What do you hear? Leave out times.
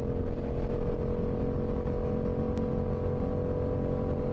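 Yamaha R7's parallel-twin engine pulling steadily at highway cruising speed, carrying a rider and a passenger.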